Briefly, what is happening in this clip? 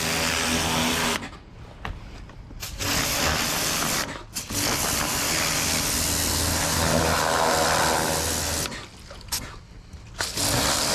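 Pressure washer running, its jet of water blasting a fibreglass boat deck.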